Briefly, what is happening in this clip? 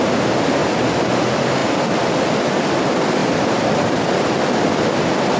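Stream water rushing, a steady, even hiss with no break or change.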